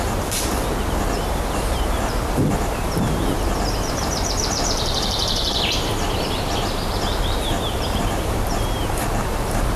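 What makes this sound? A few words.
songbird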